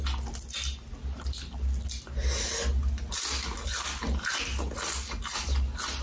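Close-miked wet chewing and lip-smacking as a raw green vegetable dipped in prahok is eaten, in irregular moist clicks and squelches. A steady low hum runs underneath.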